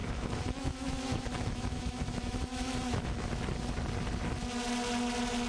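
DJI Phantom 2 quadcopter hovering, its motors and propellers giving a steady pitched hum, with wind buffeting the microphone. Near the end the wind rumble eases and the hum steadies.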